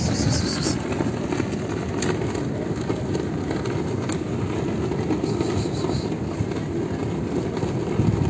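Wind buffeting the microphone: a steady, fluctuating low rumble, with stronger gusts near the end.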